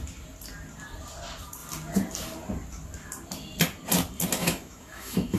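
A cardboard shipping box being handled: scattered soft clicks and knocks, most of them bunched together in the last two seconds.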